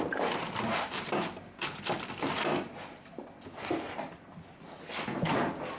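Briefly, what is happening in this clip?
Kitchen handling sounds at a refrigerator: the door opening and food being taken out, a series of sharp knocks and clatters.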